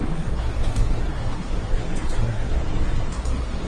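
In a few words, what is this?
computer mouse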